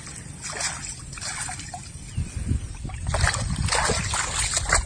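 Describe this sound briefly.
Shallow muddy water sloshing and splashing in short, irregular bursts as hands work through it.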